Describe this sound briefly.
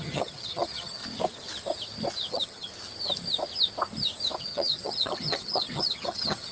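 Domestic chickens clucking quietly in short, irregular notes, with a steady high insect buzz behind them.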